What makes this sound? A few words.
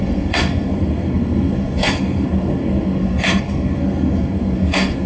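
metronome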